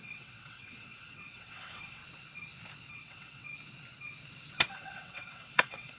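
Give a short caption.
A hand hoe chopping into garden soil: a handful of sharp, irregularly spaced strikes as the blade bites into the earth, with soft scraping of soil between them.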